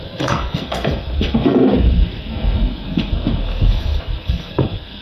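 Hands working inside the stripped rear door of a VW Polo 9N3: a series of separate clicks, knocks and rattles of parts in the door cavity, the loudest about one and a half seconds in.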